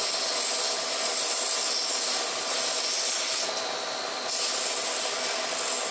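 Electric eraser spinning its rubber tip against sandpaper: a steady rasping over the small motor's faint hum, as the worn tip is ground back to a fine point. The rasping eases off briefly around four seconds in.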